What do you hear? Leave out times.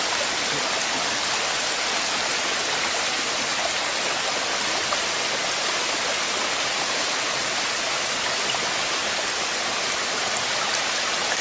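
Steady, even rushing noise like running water, with no breaks or distinct events.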